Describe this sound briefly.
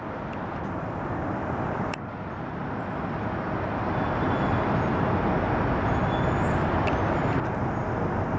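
TMC RTS transit bus running, with a steady vehicle drone.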